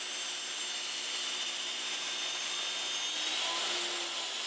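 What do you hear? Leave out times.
Table saw switched on.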